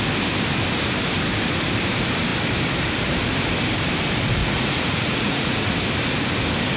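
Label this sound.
storm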